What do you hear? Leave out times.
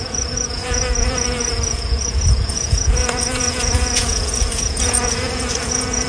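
Insects chirping: a steady high trill of rapid, even pulses.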